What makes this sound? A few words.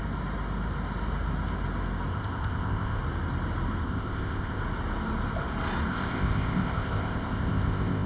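vehicle engine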